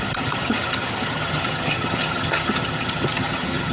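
Light rain falling, a soft steady patter with a few sharp drop ticks in the first second and one midway.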